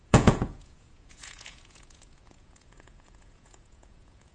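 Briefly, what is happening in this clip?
Clear plastic jars handled with gloved hands and knocked down on a hard counter.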